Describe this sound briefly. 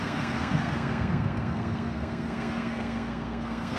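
Ice hockey rink ambience: indistinct voices of spectators and players over a steady low hum, with a few brief louder moments of play noise.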